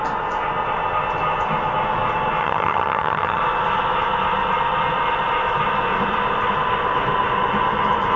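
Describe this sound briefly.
HO scale model EMD F3A diesel locomotive running with a train of hopper cars. Its DCC sound gives a steady diesel engine drone along with the noise of the train rolling on the track.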